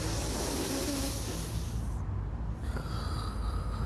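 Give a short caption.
A man breathing hard through an open mouth, long ragged breaths in and out.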